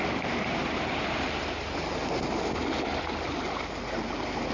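Small sea waves washing over a sandy shore and the shallows: a steady rushing wash with a few faint splashes.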